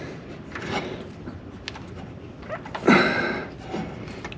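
Hands handling a car's ABS wheel speed sensor cable and pressing it into plastic retaining clips in the wheel arch: scattered small clicks and rustling, with one louder, short squeaky scrape about three seconds in.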